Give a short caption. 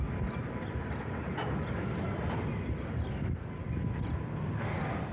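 Freight train of open-top wagons rolling past slowly: a steady rumble of steel wheels on rail with irregular knocks and clanks.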